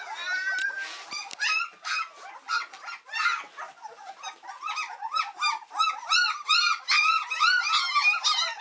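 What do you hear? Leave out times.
A litter of three-week-old White Swiss Shepherd puppies whining and squealing together, many short high-pitched cries overlapping.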